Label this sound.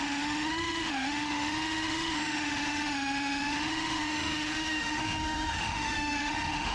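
drone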